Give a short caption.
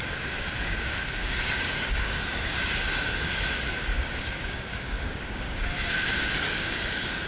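Small waves washing in over a seaweed-covered shingle shore.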